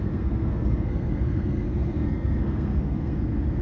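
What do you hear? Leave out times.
Steady cabin noise inside an Airbus A320 descending on approach: the rumble of the engines and airflow, heard from a window seat beside the wing.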